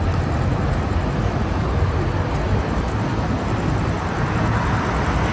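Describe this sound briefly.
Road traffic: a steady rumble of passing vehicles.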